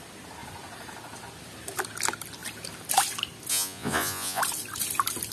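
Water splashing and dripping as a plastic toy is swished around in a basin of water by hand. It starts about one and a half seconds in, as a run of small splashes and drips.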